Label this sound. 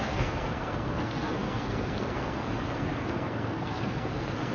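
wind and waves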